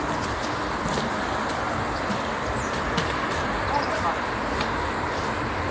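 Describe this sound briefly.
Lakeside outdoor ambience: a steady low background with scattered faint, short bird chirps and a few small knocks.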